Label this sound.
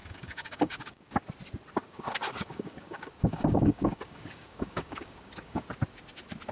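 brush stirring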